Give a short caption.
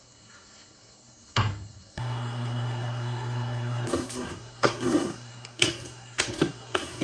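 Kitchen dishes and cupboard doors clattering.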